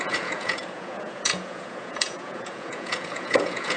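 Sewing machine being handled and set up: a few sharp clicks and light mechanical ticking as the stitch-length regulator is set to 5 and the fabric is placed under the presser foot. The machine begins to stitch right at the end.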